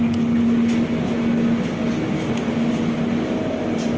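Steady electric hum inside a Soekarno-Hatta airport train passenger car, one constant low tone over an even hiss, with a few faint clicks.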